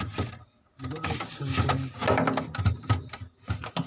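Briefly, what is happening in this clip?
Irregular clicks, knocks and scraping from hand and tool work on a fridge's freezer evaporator plate, as a hard-to-reach side screw holding the plate is worked at.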